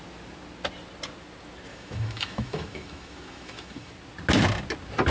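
Scattered light clicks and a soft knock as the camper's overhead lights are switched off, then two louder sharp knocks near the end, about a second apart.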